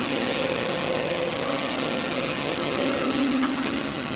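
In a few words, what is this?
dump truck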